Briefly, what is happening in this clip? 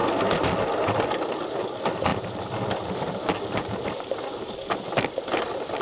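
Gas-fired live-steam Mamod 0-4-2 garden-railway locomotive running, heard close up from on board.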